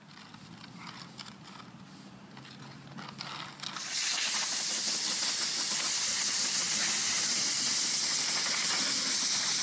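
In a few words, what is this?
aerosol spray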